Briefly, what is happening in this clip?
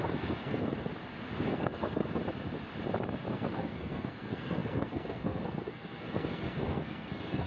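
Wind buffeting the microphone over the steady rumble of an open rail work vehicle travelling along the track.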